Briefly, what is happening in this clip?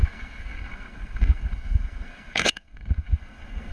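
Mountain bike rolling over a rough dirt trail, heard from an action camera on the bike: wind on the microphone over a low rumble and rattle from the bumps.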